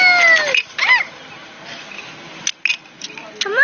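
A child's high voice making a long drawn-out, meow-like cry that rises and falls, then a shorter one. A couple of sharp clicks follow near the end.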